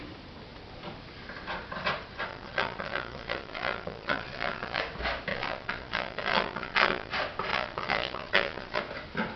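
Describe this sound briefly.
Hand trowel scraping and smoothing structural epoxy over a carbon/Kevlar grid strap on a concrete block wall.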